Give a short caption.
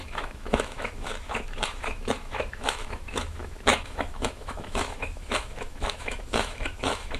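A person chewing a mouthful of boiled pork with salted napa cabbage and kimchi.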